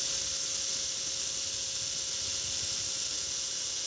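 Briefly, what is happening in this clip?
Makita cordless drill running at a steady speed with a 3/16-inch bit boring through the first wall of a metal tube: a constant high-pitched whine over a loud hiss.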